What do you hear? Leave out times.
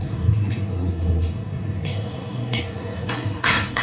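Metal fork and spoon scraping and clinking against a plate while twirling noodles.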